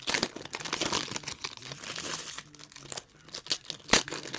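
Shiny wrapper of a Contenders football card pack crinkling and tearing as it is worked open by hand, in a run of irregular crackles, with one sharp snap about four seconds in.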